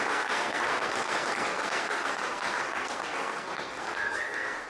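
Audience applauding, a dense patter of hand claps that fades out gradually.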